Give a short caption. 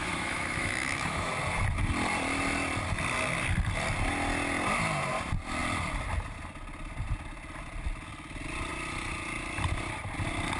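Motocross dirt bike engine revving hard under racing, its pitch rising and falling as the throttle is worked, heard from a camera mounted on the bike.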